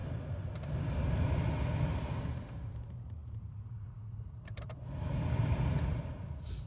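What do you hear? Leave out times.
Dashboard blower fan being run as a check after a blower motor resistor replacement, over a steady low hum.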